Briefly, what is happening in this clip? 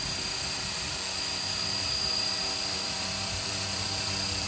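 450-size radio-controlled CH-46 tandem-rotor model helicopter spooling up.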